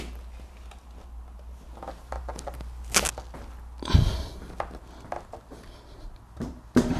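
A partly built wooden staircase, treads fitted to one string, being lifted and flipped over by hand: scattered knocks and clicks of the timber, a dull thump a little after the middle, and shuffling footsteps.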